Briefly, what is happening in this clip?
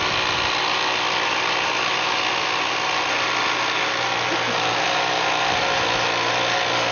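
Two 12-volt cordless impact drivers running at once, hammering screws into a wooden board.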